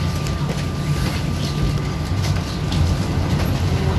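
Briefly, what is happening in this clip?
Cabin noise inside a ZiU-682G-016 trolleybus: a steady low rumble with a thin, steady high whine and scattered light rattles and clicks.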